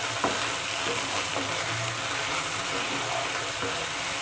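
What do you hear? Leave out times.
Chopped onions and ginger-garlic paste sizzling steadily in hot oil in a frying pan, stirred with a wooden spatula that gives a few light knocks against the pan.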